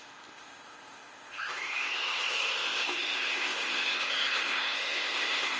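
Master Force 80-volt battery chainsaw spinning up about one and a half seconds in, running at a steady high whine, then winding down at the end.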